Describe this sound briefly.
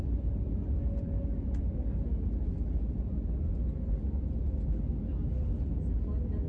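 Airliner cabin noise just after landing: a loud, steady low rumble with a thin engine whine that falls slowly in pitch throughout, as the jet engines wind down while the aircraft rolls out.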